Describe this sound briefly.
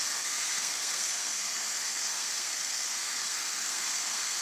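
Steady, loud machinery noise from a corn grain dryer while shelled corn pours from a tipping trailer into the dryer's intake hopper.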